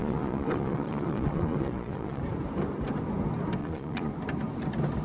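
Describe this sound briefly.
Miniature railway train running, heard from the carriage just behind the locomotive: a steady rumble of the engine and wheels on the rails.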